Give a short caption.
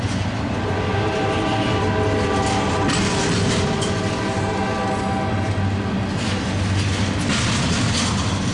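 Double-stack intermodal well cars rolling steadily past on jointed track, with a continuous low rumble and repeated wheel clatter.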